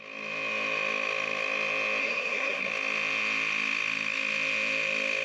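ARB twin air compressor running steadily, a high whine over a fast, even pulsing chug, as it pumps a 4WD tyre back up after beach driving. It comes in just after the start.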